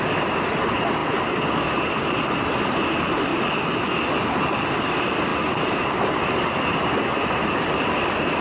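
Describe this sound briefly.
Steady night-time outdoor ambience: a continuous chorus of insects with a high, even buzz over a constant hiss.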